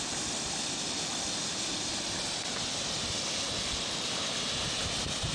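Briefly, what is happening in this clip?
Smoke bomb hissing steadily as it burns, jetting out smoke.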